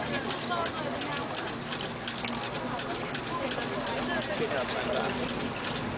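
Water and ore slurry poured from a plastic bucket into a diaphragm jig's tank, a steady wash of sound under background chatter, with a run of sharp ticks about three a second.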